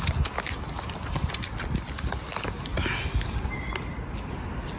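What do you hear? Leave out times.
Steady low outdoor rumble with scattered small clicks and scuffs from toddlers' shoes and hands on asphalt as they crouch and pick at small objects on the ground.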